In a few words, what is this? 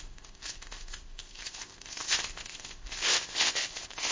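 card pack wrapper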